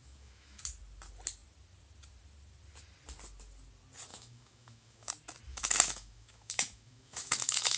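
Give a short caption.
Thin clear plastic packet crinkling as it is cut with scissors and pulled open: scattered short snips and rustles.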